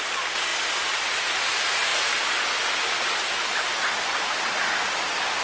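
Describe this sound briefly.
Small woodland creek running: a steady, even rush of water.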